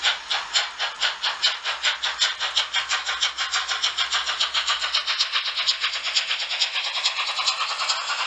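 Märklin model steam locomotive pulling away with its coaches, giving an even, quickening beat of steam chuffs at about four to seven a second. The beats fade near the end as a rising hiss takes over.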